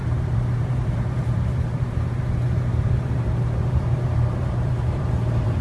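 A steady low rumble that holds unchanged throughout.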